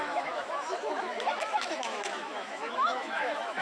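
Background chatter of many voices talking at once, with a few sharp clicks about halfway through.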